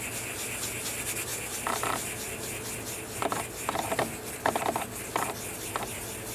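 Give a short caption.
A sanding stick rubbed in fast back-and-forth strokes over a facet of a UV-cured resin 3D-printed diamond model, smoothing its printed surface. The strokes stop briefly a few times, with a few small knocks from handling.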